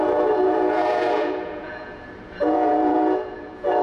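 Amtrak ACS-64 electric locomotive's multi-chime air horn sounding a chord. One blast fades out about one and a half seconds in, a short blast follows near the middle, and another begins just before the end.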